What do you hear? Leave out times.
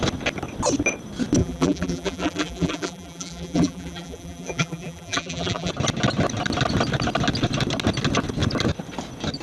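Hydraulic bottle jack being pumped by hand in three bursts of rapid clicking and knocking, pressing on a tyre sidewall to break the bead, with single knocks between the bursts.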